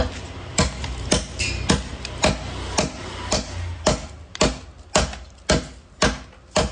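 Hand-forged dao mèo chopping knife of old twisted steel striking into wood about fourteen times in an even rhythm, roughly two strokes a second: a chopping test of the blade's edge.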